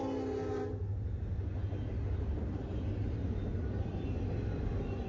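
An SD70M-2 diesel locomotive's K5LLA horn sounds a chord and cuts off sharply about half a second in as the locomotive passes close by. After that comes the steady noise of double-stack intermodal well cars rolling past on the rails.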